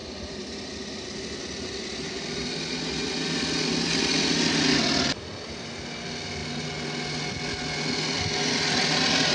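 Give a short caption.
Whine of a 1/10-scale RC crawler's brushed 540 27-turn electric motor and geared drivetrain, rising and falling with the throttle, over the hiss of its tyres churning through snow. The sound changes abruptly several times.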